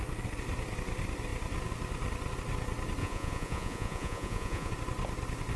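Steady low rumbling hum with faint constant high tones, like a running appliance or room background noise, and no distinct event apart from a couple of faint ticks.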